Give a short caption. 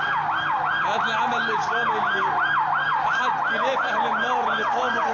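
Emergency vehicle siren in fast yelp mode.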